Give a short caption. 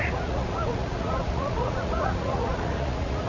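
A large flock of waterfowl calling, many overlapping calls in a continuous chorus.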